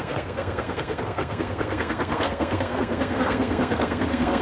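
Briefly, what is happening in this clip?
Narrow-gauge steam locomotive and its carriages approaching and passing close by, with wheels clicking on the rails.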